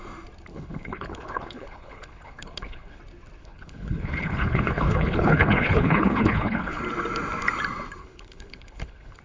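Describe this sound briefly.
Scuba diver breathing through a regulator underwater.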